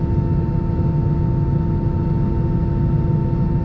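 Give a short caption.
Airbus A320 cabin noise from a window seat over the wing: a steady low rumble with several steady whining tones from the aircraft's engines and systems.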